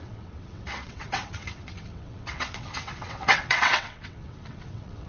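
Steel tongs clinking and scraping against a small metal crucible and tools on a metal tray, with a run of sharp metallic clinks between about a half and four seconds in.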